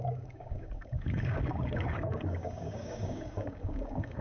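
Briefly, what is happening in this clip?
Scuba regulator exhaust bubbles heard underwater.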